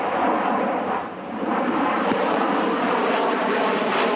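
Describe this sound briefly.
Jet noise from a twin-engine MiG fighter's turbofans as it flies display manoeuvres overhead.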